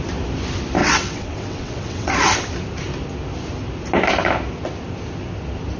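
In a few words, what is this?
grooming tools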